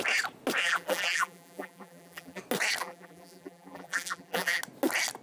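A series of short, high, squeaky chattering calls, about nine in clusters, passed off as a pet chipmunk talking on the phone.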